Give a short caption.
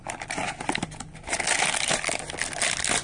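Funko Mystery Minis packaging being opened by hand: the black foil blind bag crinkling and tearing, with scattered sharp taps and clicks of the cardboard box being handled.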